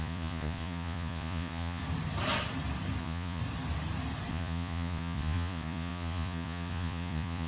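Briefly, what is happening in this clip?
Steady low rumble of kitchen background noise, with a few sharp clinks of stainless-steel bowls and utensils being handled.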